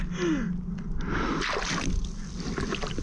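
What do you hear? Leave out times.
A freshly caught squid squirting jets of water and ink as it is handled at the kayak, in wet squishing, sloshing spurts. There are three spurts.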